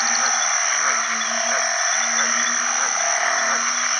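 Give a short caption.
Male banded bullfrogs (Kaloula pulchra) giving their mating call.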